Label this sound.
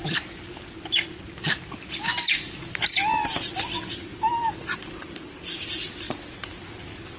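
monkey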